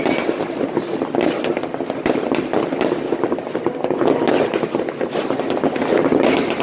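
New Year's fireworks and firecrackers going off all over town: a constant rattle of bangs at many distances over a background crackle, with denser clusters of reports about halfway through and again near the end.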